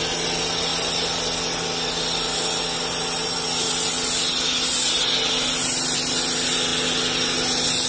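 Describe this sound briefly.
Pioneer P2 1600 W electric pressure washer running under load, its motor and pump humming steadily while foam sprays from the foam cannon with a loud hiss.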